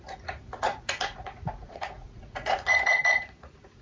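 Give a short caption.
Buttons on a talking alarm clock being pressed over and over in an irregular run of clicks while it is being set.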